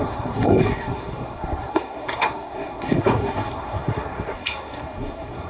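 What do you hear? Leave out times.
Scattered knocks and clatters of someone working at a campfire and handling firewood and camp gear.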